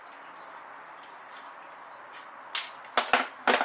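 Grundfos UP-15 circulator pump being pulled apart by hand, its motor and impeller section coming off the pump housing: about four sharp knocks and clunks in the last second and a half, after a stretch of faint background hiss.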